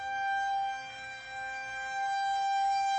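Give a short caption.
Federal Signal 2001-130 rotating outdoor warning siren sounding a tornado warning. It holds one steady pitch while its loudness swells and fades as it turns.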